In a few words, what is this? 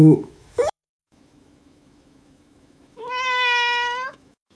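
cat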